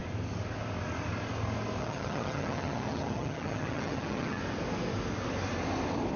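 Steady street ambience of traffic: a continuous low rumble and hiss with no distinct events standing out.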